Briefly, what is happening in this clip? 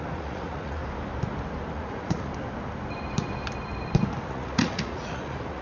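Footballs being struck in shooting practice: a handful of sharp kicks of boot on ball.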